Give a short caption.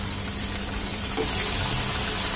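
Wheat-flour khajoori dough pieces frying in hot ghee in a kadhai.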